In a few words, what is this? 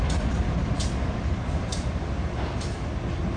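diesel locomotive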